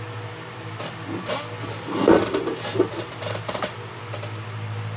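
A few short knocks, taps and scrapes from a paintbrush and a metal tray being handled on a work table, the loudest just over two seconds in, over a steady low hum.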